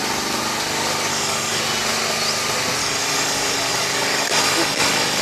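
Two sharp clicks about half a second apart near the end, over a faint steady background hum.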